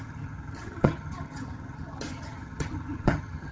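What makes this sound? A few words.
knock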